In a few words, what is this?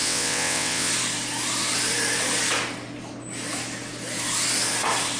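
RC car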